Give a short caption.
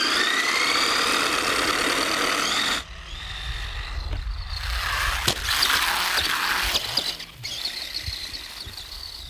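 Small electric RC race buggy's motor and gears whining, the pitch rising and falling with the throttle, over tyre noise on tarmac.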